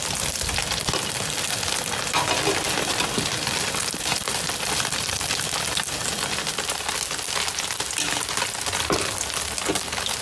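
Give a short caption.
Small whole stream fish frying in hot oil in a steel wok: a steady sizzle with many sharp crackling pops, the fish stirred now and then with a metal spatula.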